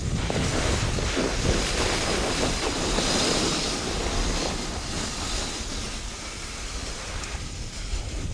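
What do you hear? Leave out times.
Wind buffeting the microphone of a helmet camera, with the hiss and scrape of sled runners over packed snow during a fast toboggan run.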